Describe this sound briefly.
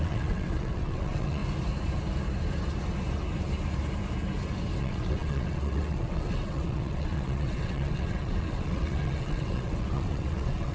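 Steady low rumble of a Mercedes-Benz OH 1626 NG coach's six-cylinder diesel engine and its tyre noise, heard inside the cabin while cruising at speed.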